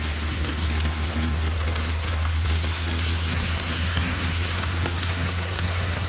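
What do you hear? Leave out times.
Steady rain falling, an even hiss.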